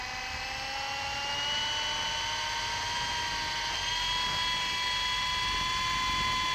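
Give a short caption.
Electric motor and rotor of an MJX F45 RC helicopter, heard from a camera strapped to its frame.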